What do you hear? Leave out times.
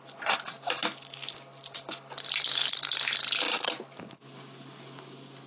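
Breakfast being made in a kitchen: crockery and cutlery clinking and clattering.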